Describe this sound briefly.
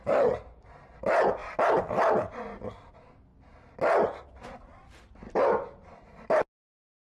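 A dog barking: about eight short, sharp barks in irregular groups (a quick pair, a single, a run of three.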